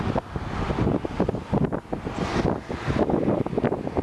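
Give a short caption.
Wind blowing hard across the camera's microphone, a loud rushing noise that flickers quickly in gusts.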